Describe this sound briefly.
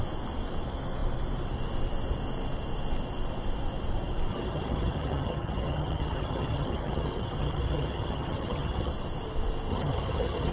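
Night-time ambience of crickets chirping steadily.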